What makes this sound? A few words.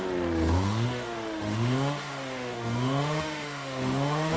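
brush cutter engine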